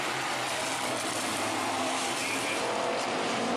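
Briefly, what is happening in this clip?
Several dirt-track street stock race car engines running together, their pitch rising and falling as the cars rev.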